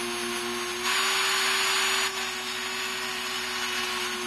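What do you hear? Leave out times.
Rotary tool with an abrasive cutoff wheel running at a steady whine, grinding down the metal bit of a handcuff key; the sound turns louder and hissier in several short passes where the wheel bites into the metal.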